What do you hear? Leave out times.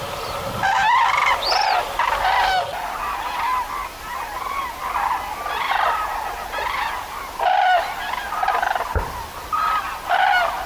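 Common cranes giving their loud, hoarse calls.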